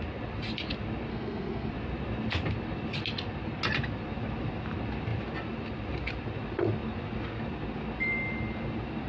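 Scattered sharp clicks and taps of small hand tools against a circuit board while solder is freed from an old USB port's pins, over a steady background hum. A brief steady high tone sounds near the end.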